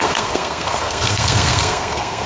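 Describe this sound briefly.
Goats browsing in brush.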